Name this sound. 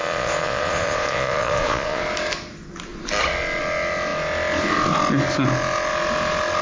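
hair clippers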